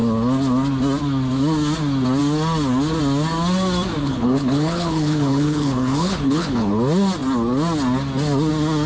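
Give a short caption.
Dirt bike engine running under constant throttle changes as it is ridden.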